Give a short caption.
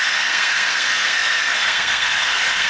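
Steady rushing hiss inside a Blue Angels jet's cockpit in flight, from the jet and its airflow, with a faint steady high whine running through it.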